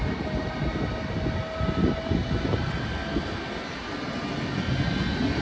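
DSB EB (Siemens Vectron) electric locomotive hauling Twindexx double-deck coaches as it pulls away from the platform. Its drive gives off several thin whining tones that rise slowly in pitch as it gathers speed, over a low rumble from the train.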